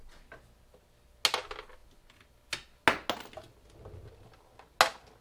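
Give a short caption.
Metal clinks and knocks from tools and parts being handled at a motorcycle's rear wheel and exhaust: about four sharp strikes, each ringing briefly.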